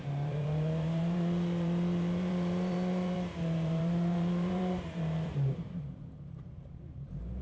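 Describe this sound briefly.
Jeep Wrangler TJ's engine revving hard under load as its mud tyres churn through deep mud.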